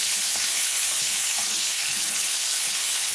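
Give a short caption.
Diced chayote, onion and bell pepper sizzling in olive oil in a cast-iron skillet, with a steady hiss. A wooden spoon stirs them, scraping and tapping against the pan now and then.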